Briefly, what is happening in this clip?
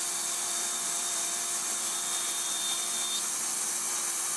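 Router spindle on a CNC twist-turning lathe cutting a hollow spiral into a wooden turning: a steady, high-pitched whine with the hiss of the cutter in the wood.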